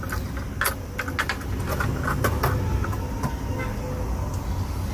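Light clicks and taps of a diecast model truck being handled and set down on a wooden table, most of them in the first three seconds, over a steady low rumble.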